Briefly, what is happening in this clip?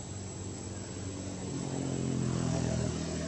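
A motor vehicle engine passing.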